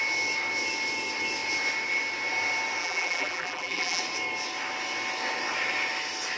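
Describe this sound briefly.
GF 750 electric ring blower spinning up.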